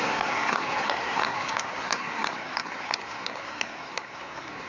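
Crowd applauding, with one nearby person's claps standing out at about three a second. The applause dies down and the close claps stop near the end.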